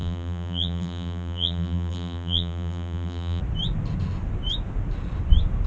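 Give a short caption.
Redstart calls.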